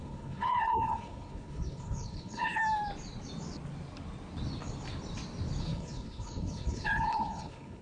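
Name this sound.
cat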